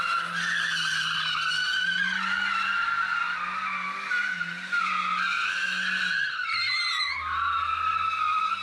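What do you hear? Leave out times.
Car tyres squealing almost without a break as the car drifts in circles, under a high-revving engine whose pitch rises and falls with the throttle.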